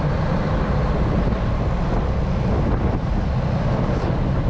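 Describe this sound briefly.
Steady low drone of a Western Star semi truck's diesel engine and road noise, heard inside the cab while driving.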